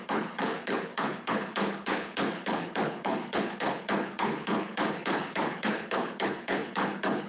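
Door-skinning hammer tapping the folded flange of a sheet-metal car door skin against a hand-held dolly, in a steady, even rhythm of about four light strokes a second, each with a short metallic ring. The strikes are working the hemmed edge down flat onto the door frame.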